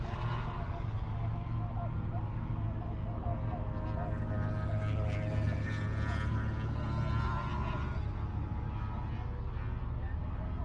Silverstone Circuit, Towcester, UK - British Motorcycle Grand Prix 2017 ... moto grand prix ...
moto grand prix ... qualifying two ... open lavaliers clipped to chair seat ...